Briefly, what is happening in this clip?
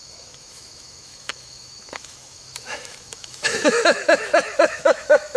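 Insects, crickets by their sound, trilling steadily and high, with a few faint clicks and rustles as sweet potatoes are pulled from the soil by hand.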